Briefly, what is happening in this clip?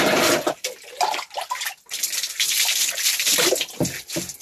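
Water splashing and pouring as a person washes his head and face.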